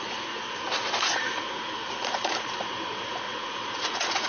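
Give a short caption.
Clear plastic blister packaging crinkling and clicking irregularly as it is handled, over a steady background hum.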